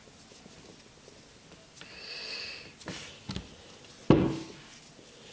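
Small handling and rubbing noises as cotton wick is threaded through a rebuildable atomizer's coil on a vape box mod, with a brief high squeak about two seconds in and one sharp knock about four seconds in.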